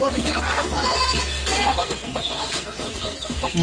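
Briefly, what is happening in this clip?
A flock of native chickens clucking in short, scattered calls as they crowd round to feed, with a few sharp clicks among them.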